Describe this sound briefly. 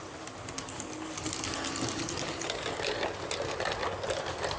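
LGB garden-scale model train with passenger coaches running past on the track, its wheels rattling and clicking rapidly over the rails and rail joints.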